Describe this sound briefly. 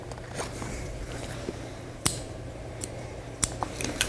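Hands handling a backpack: pack fabric rustling and straps being pulled, with scattered sharp clicks of buckles.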